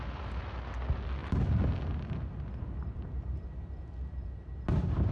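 Aerial fireworks bursting overhead: two loud booms, about a second in and again near the end, each followed by a rolling echo, with hissing crackle from the shells in the first half.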